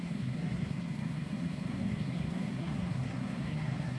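Motor-driven cast-iron grinder running steadily while fried peanuts, dried chillies and garlic are fed into it for peanut sauce.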